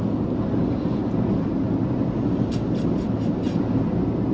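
Steady road and engine noise of a car cruising on the highway, heard from inside the cabin, with a quick run of about five light ticks about three seconds in.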